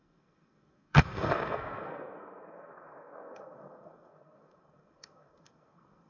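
A single shot from a Uberti replica Colt Walker black-powder revolver, loaded with 50 grains of 3F powder behind a .457 round ball, about a second in. Its echo dies away over about three seconds, and a few faint clicks follow.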